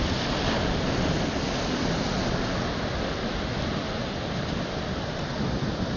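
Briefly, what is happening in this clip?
Ocean surf: waves breaking and washing in over a sea wall, a steady rushing that swells a little with each wave.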